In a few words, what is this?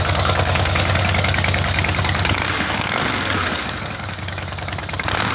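motorcycle engine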